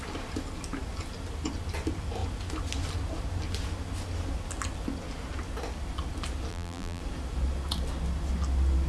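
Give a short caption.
A person chewing a mouthful of seafood close to the microphone: scattered small clicks and wet chewing noises over a low steady hum.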